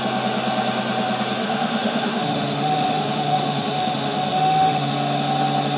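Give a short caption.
Unimat SL miniature lathe running, its small motor giving a steady hum while a cutting tool turns a metal part, the hum's pitch shifting slightly a few times.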